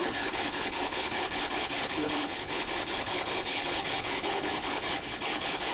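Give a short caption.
Spirit box radio sweeping through stations: a steady hiss of static chopped into rapid, even pulses.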